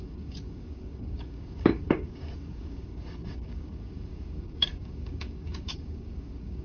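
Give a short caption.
Small metal lathe parts and tools being handled, giving scattered clicks and clinks.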